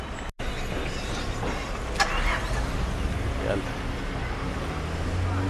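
City street traffic: a steady low rumble of passing cars and buses. The sound drops out completely for a split second well under half a second in, at a cut in the recording.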